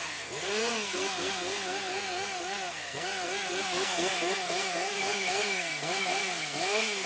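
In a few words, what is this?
chainsaw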